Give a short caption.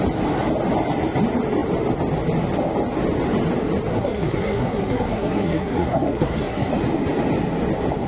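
WCAM 3 electric locomotive passing at speed.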